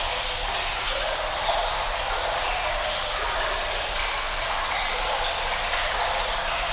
Konsul-Smidt-Straße, Bremen, Germany - Echoey tunnel
Recording the echoey sounds of water in a tunnel.